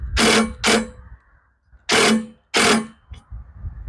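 A motorised tool run in six short bursts, each under half a second: four in quick succession, then a pause of about a second, then two more.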